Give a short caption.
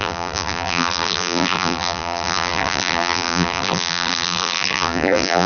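Plastic binder sleeves crinkling and rustling as postcards are handled and slid into the pockets, in irregular bursts with a few sharper crackles.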